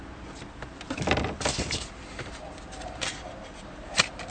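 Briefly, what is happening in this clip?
Light clicks and rustles of hands handling a tempered-glass screen protector and peeling its plastic protective film off.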